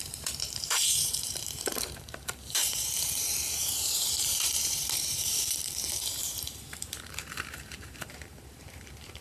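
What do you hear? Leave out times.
A slime-filled rubber balloon is handled with scattered clicks and taps, and its tip is snipped with scissors.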